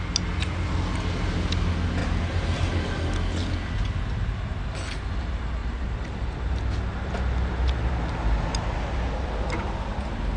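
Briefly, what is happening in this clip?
Steady low rumble of road traffic, with scattered light clicks of chopsticks and a spoon against a soup bowl.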